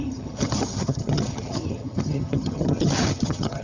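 Acoustic drum kit played with sticks in a few irregular hits rather than a steady beat: a sharp crack about one and a half seconds in and the loudest, deepest hit about three seconds in, with a hiss of cymbal between hits.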